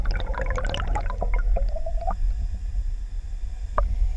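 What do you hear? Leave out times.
Water sounds picked up by a camera underwater: a steady low rumble of water moving past it.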